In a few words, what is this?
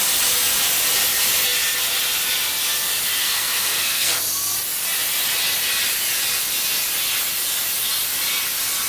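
angle grinder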